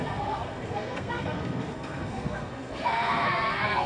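A loud, drawn-out bleat-like call, about a second long, about three seconds in, over voices in the background.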